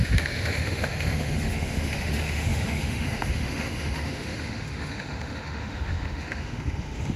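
Wind buffeting the microphone: a steady low rumble with a hiss of breeze above it.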